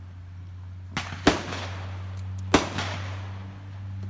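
Fireworks going off: four sharp bangs between about one and three seconds in, the loudest a little before the three-second mark, each trailing off briefly. A steady low hum runs underneath.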